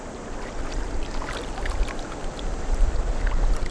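Wind buffeting the microphone in a heavy, uneven rumble, over the wash of shallow seawater among rocks.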